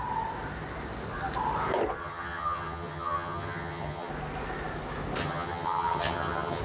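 Butter melting with a faint sizzle in a non-stick frying pan over a gas burner as the pan is tilted. Two sharp knocks, about two seconds in and again near the end, with faint short calls in the background.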